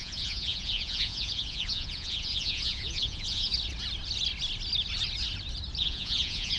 Berlin, Schinkestr., Spielplatz - playground ambience /w sparrows
many sparrows (Hausspatzen) in a bush at playground Schinkestrasse
(Sony PCM D50, AOM5024)
28 December 2020, 11:10